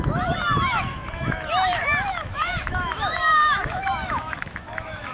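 Several voices calling and shouting across an outdoor sports field, overlapping one another without clear words, over a low rumble of wind on the microphone.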